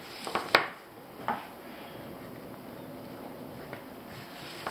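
Paracord being handled and wrapped on a countertop: a few short, sharp knocks and taps as the rope and hands bump the table, the loudest just under a second in and another near the end, over a steady low background hiss.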